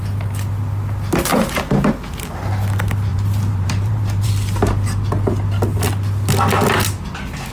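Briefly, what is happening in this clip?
Rustling and clicking of a laptop power adapter's cable and brick being handled and plugged into the laptop, in three short bursts.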